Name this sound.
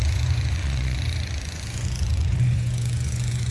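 car engine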